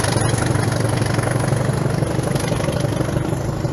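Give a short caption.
Preserved 'Hastings Thumper' diesel-electric multiple unit 1001 passing under power, with the deep thumping beat of its English Electric four-cylinder diesel engines working hard.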